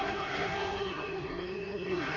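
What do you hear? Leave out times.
CNC router spindle running steadily as its bit carves grooves into a door panel, a constant whine under the cutting noise. The pitch of the drive motors shifts as the head moves.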